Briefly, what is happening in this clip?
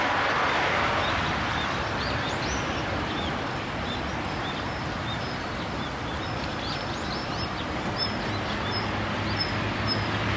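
Outdoor ambience.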